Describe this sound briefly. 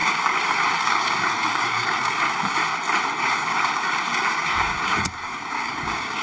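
Audience applauding: steady, sustained clapping.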